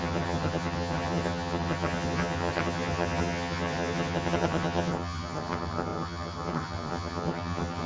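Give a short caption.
Boat motor running while the boat travels across the lake, with heavy wind buffeting the microphone.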